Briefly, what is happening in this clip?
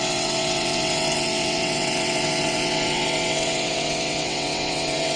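A small battery-powered DC motor spinning an off-centre weight buzzes as it shakes a scribble robot (a plastic body on marker-pen legs) across a whiteboard.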